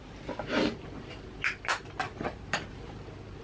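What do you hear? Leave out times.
Makeup items handled at close range.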